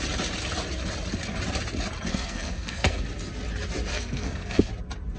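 Aluminium foil crinkling and crackling as hands press and fold it around a chicken, with a few sharper crackles along the way.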